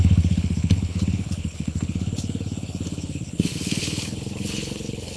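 Grass and brush rustling and crunching as someone pushes through the vegetation, loudest about four seconds in. Under it runs a low, evenly pulsing hum that fades over the first few seconds.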